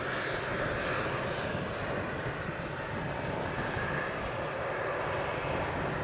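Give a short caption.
Twin-engine F/A-18 Hornet fighters taxiing, their General Electric F404 turbofans running steadily at taxi power. The engine noise holds an even loudness with no surge in power.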